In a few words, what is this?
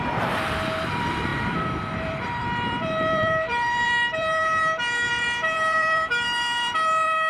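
fire truck siren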